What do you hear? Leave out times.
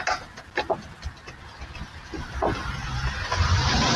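Light clicks and small metallic taps as a compressed-air line fitting is screwed on finger-tight at a waste-vegetable-oil burner.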